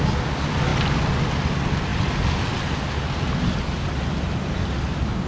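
Wind buffeting the microphone and waves washing along the hull of a sailboat under way, over a steady low hum from its diesel engine while motorsailing.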